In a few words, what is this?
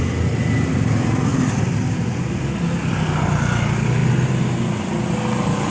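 vehicle engine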